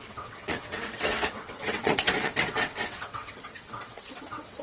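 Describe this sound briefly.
Chickens clucking and calling.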